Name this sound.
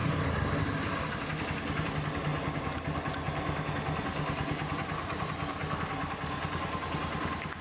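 motorcycle engine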